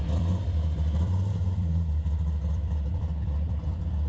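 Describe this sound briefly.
Classic American car engines running at idle and light throttle as the cars pull slowly away one after another, with a low, steady rumble.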